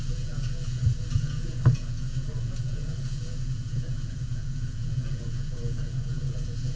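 Food sizzling on a teppanyaki steel griddle over a steady low hum, with three short metal knocks about a second to one and a half seconds in, the last the loudest, as a spatula strikes the griddle.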